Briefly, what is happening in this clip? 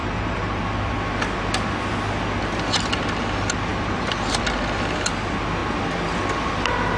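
Rotary-dial desk telephone being dialled: scattered sharp clicks over a steady low hum.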